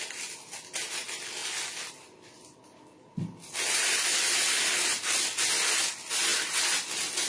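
Thin plastic piping bag crinkling and rustling as it is filled with sauce and handled, faint at first and louder and busier from about three and a half seconds in, with a soft bump just before.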